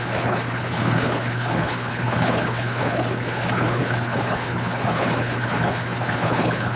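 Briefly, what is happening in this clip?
Jaime tank-fed countertop dishwasher running its wash cycle. Its pump motor hums steadily while water sprays and splashes inside, in a quick, even pulsing.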